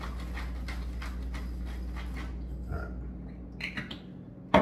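Hand-twisted pepper mill grinding peppercorns in quick rhythmic strokes, about three a second, stopping about two and a half seconds in. A few light clicks follow, then one sharp knock near the end.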